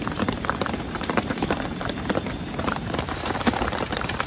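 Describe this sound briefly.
Rain falling, with irregular drops tapping on hard surfaces over a steady hiss, mixed with the light rustle and scrape of a paper drip-coffee bag and a spoon scooping ground coffee.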